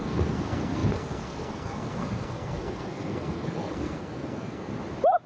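Steady rush of a mountain stream tumbling over boulders in white-water rapids. Near the end the water sound cuts out abruptly and a held high-pitched tone sounds for about a second, dipping slightly at its end.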